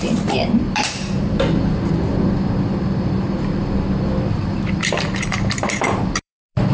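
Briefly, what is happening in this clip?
A metal fork beats eggs with blanched long beans in a ceramic bowl, making rapid clinks against the bowl.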